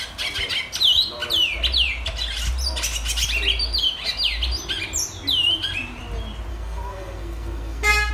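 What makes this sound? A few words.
seed-finch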